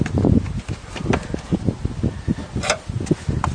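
Hands working the plastic air filter housing of a BMW E46 into place. Irregular knocks and clicks of plastic come as the lid and its clips are pressed and jiggled.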